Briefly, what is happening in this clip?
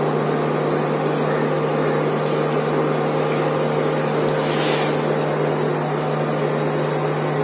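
Steady whirring hum of an induction cooktop's cooling fan and coil as oil heats in the pan.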